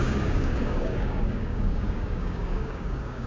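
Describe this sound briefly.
Road traffic noise.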